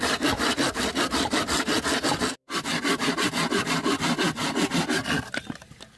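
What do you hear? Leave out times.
Saw cutting through a bamboo pole.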